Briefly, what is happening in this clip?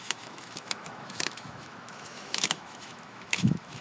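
Fingers tapping and pressing on a glaze of ice coating a car door and its handle: scattered sharp clicks and crackles.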